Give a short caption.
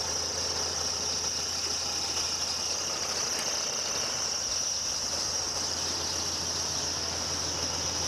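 A vehicle engine idling with a steady low hum, and a constant high-pitched whine over it.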